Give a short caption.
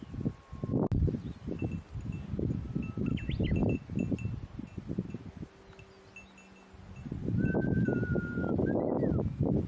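Wind gusting over the microphone in irregular surges, with small high tinkling ticks and a few short whistled calls.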